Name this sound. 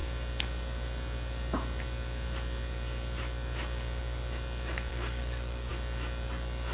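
pencil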